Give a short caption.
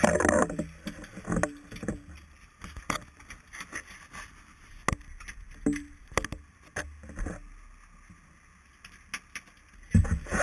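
Water churning and splashing alongside a fishing boat, giving way to a quieter stretch of scattered sharp knocks and taps.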